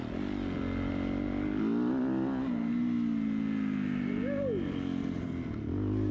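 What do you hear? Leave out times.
Yamaha dirt bike engine revving up and down as it is ridden, its pitch rising and falling with the throttle and gear changes. Past the two-thirds mark it gives way to a lower, steadier engine note of an ATV being ridden, with scattered knocks and rattles.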